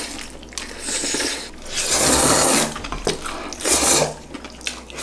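Cold mixed noodles being slurped and chewed with chopsticks from a bowl: several wet slurps, the longest and loudest about two seconds in.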